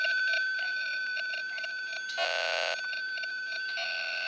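Homemade EMF pickup amplifier box sitting on a phone running the EchoVox ghost-box app, putting out the phone's electromagnetic signal as sound: a steady high-pitched whine, with a half-second burst of choppy, buzzy sound about halfway through and another near the end.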